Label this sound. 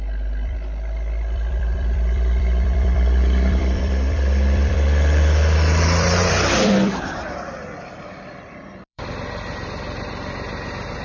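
truck engine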